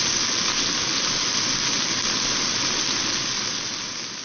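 Whole prawns frying in a pan: a steady sizzle with faint crackles, fading out near the end.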